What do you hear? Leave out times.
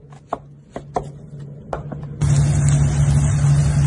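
Sharp taps and clicks of floured anchovies being laid in a round metal pan.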